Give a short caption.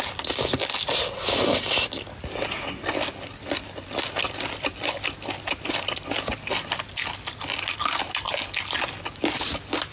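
A person biting and chewing sauced chicken feet: wet smacking with many quick, irregular crunchy clicks of skin and cartilage.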